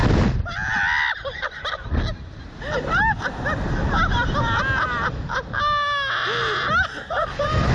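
Two riders laughing and shrieking on a slingshot ride, with short high squeals and a quick run of laughter about five and a half seconds in, over wind rumbling on the microphone.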